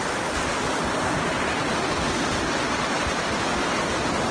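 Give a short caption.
Lake Superior surf.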